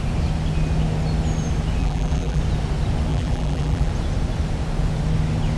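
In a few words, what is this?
birds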